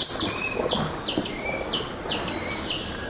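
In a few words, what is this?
bird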